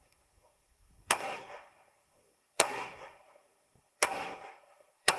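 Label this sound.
pistol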